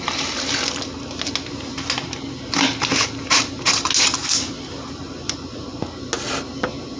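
Scattered light clicks and knocks of plastic containers being handled on a kitchen counter, several in quick succession about three and a half seconds in. A faint steady hum runs underneath.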